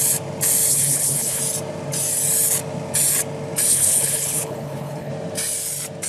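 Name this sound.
spray can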